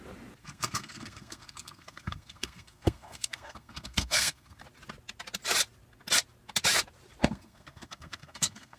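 Irregular clicks, scrapes and short scratchy bursts of hands handling hard plastic parts: a small loudspeaker being worked free of its black plastic mounting bracket, with screws being taken out.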